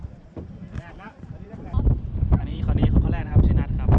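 Wind buffeting the microphone and the low rumble of riding in the open bed of a moving pickup truck, starting about halfway through and much louder than what comes before, with people talking over it.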